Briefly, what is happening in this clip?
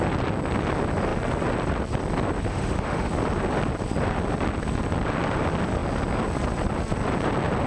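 Gusty wind buffeting the microphone over the steady running of a DJI F550 Flamewheel hexacopter's six motors and propellers in a hover, with a thin high whine above.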